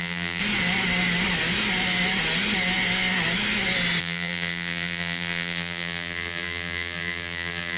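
Air-powered right-angle die grinder with an abrasive surface-conditioning disc, running steadily as it scrubs old gasket material off a cylinder head's intake mounting face. Its pitch wavers and dips as the disc is pressed into the metal. At the very end it shuts off and spins down.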